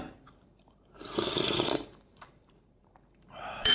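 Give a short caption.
Chicken broth slurped from a spoon in several separate noisy sips.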